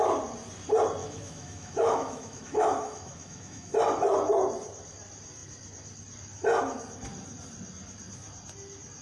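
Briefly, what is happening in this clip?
A dog barking repeatedly, in single barks and short runs of two or three.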